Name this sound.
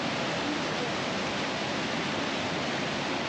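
rushing water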